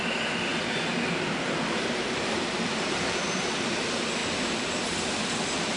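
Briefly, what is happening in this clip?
EN57 electric multiple unit running along the platform.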